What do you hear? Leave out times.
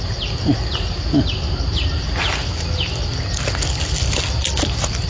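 Steady high-pitched insect drone of a tropical forest.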